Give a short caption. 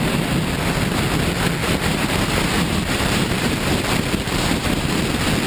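Heavy wind noise on the microphone over a KTM 690 Duke R's single-cylinder engine running steadily while riding at speed.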